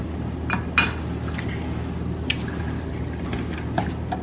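Metal drinking straw clinking against a ribbed drinking glass as a mixed drink is stirred, a handful of scattered clinks over a steady low hum.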